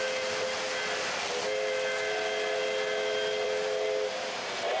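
O-gauge model locomotive's onboard sound system blowing a several-note whistle: two long blasts with a brief break between them, then a third starting near the end. Under it runs the steady rolling noise of the passing model freight train on three-rail track.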